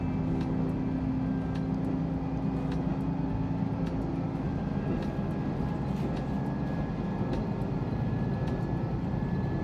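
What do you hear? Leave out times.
On-board running noise of a JR Hokkaido KiHa 54 diesel railcar under way: a steady diesel engine drone with rail and wheel rumble.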